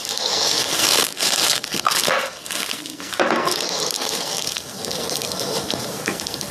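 Handling noise as a power adapter and its cord are fitted together: plastic crinkling and rustling, with a few sharp clicks.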